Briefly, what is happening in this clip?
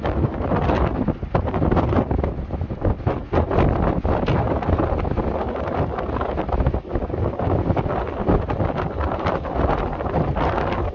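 Strong storm wind gusting and buffeting the microphone, a heavy rumbling noise that swells and dips.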